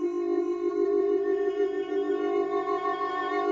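One long note blown on a horn-like wind instrument, held steady at a single pitch.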